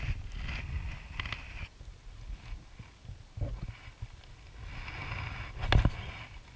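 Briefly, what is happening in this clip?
Wind rumbling on the microphone, with bouts of hiss and a few sharp knocks as a spinning rod and reel are handled.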